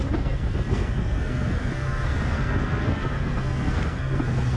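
Tohatsu 30 hp outboard driving an Addictor 190 mini-boat at speed, running steadily, with wind buffeting the microphone and water rushing past the hull.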